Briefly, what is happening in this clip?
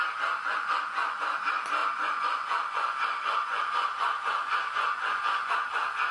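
Model steam locomotive's sound decoder playing rhythmic steam chuffing through its small speaker as the engine runs.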